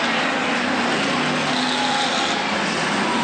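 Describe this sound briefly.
F1 stock cars' V8 engines running hard as a pack races round the oval and passes close by, a steady engine din with pitches that shift as the cars come and go.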